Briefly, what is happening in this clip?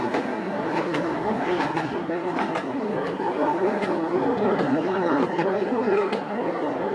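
Miniature park train running along its small-gauge track: a steady rumble of wheels on rail, with frequent sharp clicks as the wheels pass over the rail joints.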